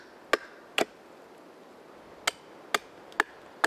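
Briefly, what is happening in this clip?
A small hand axe chopping into a split piece of ash wood held upright on a log, hewing it down.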